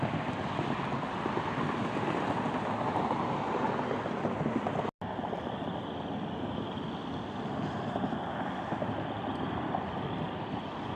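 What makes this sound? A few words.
traffic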